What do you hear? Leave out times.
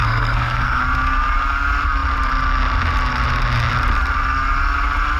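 Racing kart engine heard from on board, its pitch rising repeatedly as it accelerates along the straights and dropping back for the corners, over a steady low rumble.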